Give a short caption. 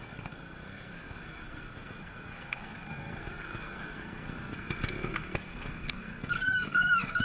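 Trials motorcycle engine running at low revs with blips of throttle as the bike picks its way over rough, rocky ground.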